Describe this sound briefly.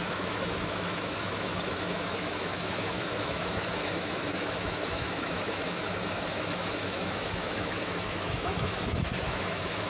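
Steady rush of a small stream with a little waterfall.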